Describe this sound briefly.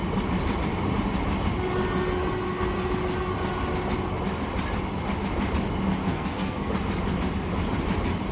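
Long freight train of open-top steel wagons running past at speed: a steady, loud rumble and clatter of wheels over the rail joints.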